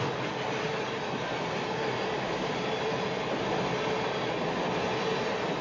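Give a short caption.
Norfolk Southern freight train of tank cars passing at speed: the steady rumble and clatter of steel wheels on the rails, with a steady tone running through it.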